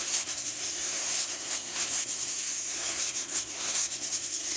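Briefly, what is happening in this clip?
Compressed air blasting from a wand nozzle into a wool rug's pile: a loud, steady hiss that swells and dips as the wand is swept back and forth, knocking out embedded dry soil before the rug is washed.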